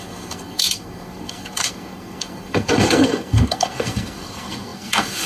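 Handling sounds of a plastic portable car refrigerator and a multimeter: a few sharp clicks spaced a second or so apart, a cluster of knocks about two and a half seconds in, and another click near the end as the lid is opened. A faint steady hum runs underneath.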